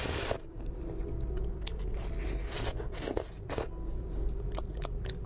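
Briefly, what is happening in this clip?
Close-up eating sounds of a crisp-shelled ice cream puff being bitten into and chewed.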